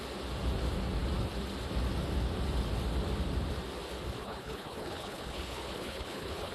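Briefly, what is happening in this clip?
Tugboat under way: white water churning in its wake over a steady low rumble, with wind on the microphone.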